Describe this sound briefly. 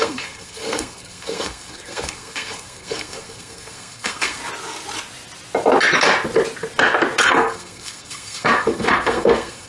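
A large half-round gouge slicing into green birch, scooping out the inside of a carved wooden mug.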